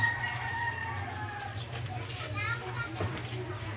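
A rooster crowing once, a long drawn call of about a second and a half, followed shortly by a brief rising call.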